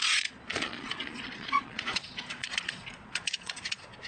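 Thule UpRide roof bike rack's wheel arm being raised against the front wheel and ratcheted tight: a short scrape, then a run of sharp ratchet clicks that come thicker near the end.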